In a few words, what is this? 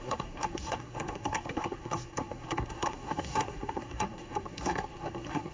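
ratchet wrench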